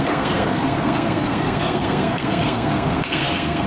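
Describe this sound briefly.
Hot oil sizzling in a large iron kadai as chopped green chillies drop in, with a perforated steel ladle scraping and clinking against the pan as the food is stirred.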